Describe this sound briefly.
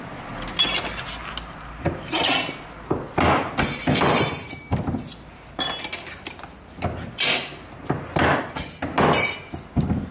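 Hand-operated Schlebach FHS roofing-clip machine being worked: irregular metallic clanks and clinks as the lever is swung and steel strip is bent and cut into standing-seam clips.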